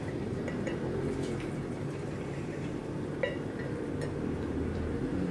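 Calico cat eating from a stainless steel bowl: faint licking and chewing, with a few small clicks against the bowl, the sharpest about three seconds in, over a steady low hum.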